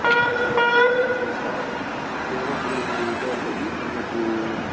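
Police patrol car's horn, two short blasts in quick succession at one steady pitch within the first second and a half, with city traffic running on underneath afterwards.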